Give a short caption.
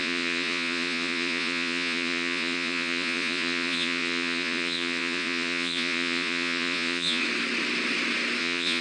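Steady rushing background noise on an outdoor webcam microphone.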